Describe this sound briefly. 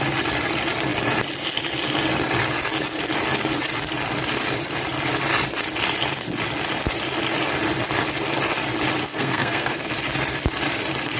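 Stick-welding arc on a 6010 electrode crackling steadily while running an overhead root pass on a steel butt joint.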